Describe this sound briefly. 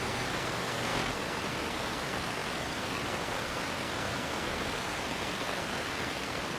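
Steady loud hiss of static-like noise that runs without a break.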